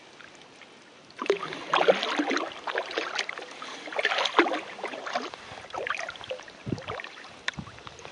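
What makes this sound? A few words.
kayak paddle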